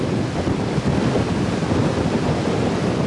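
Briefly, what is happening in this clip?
Strong wind buffeting the microphone over the steady rush of a choppy, whitecapped sea, heard from the deck of a sailing catamaran under way.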